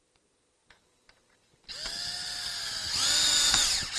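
Cordless drill driving a ridge-fixing screw through the end plate of a clay ridge tile. The motor starts about halfway through with a steady whine, runs louder for about a second as the screw goes in, then winds down, with a brief second burst right at the end.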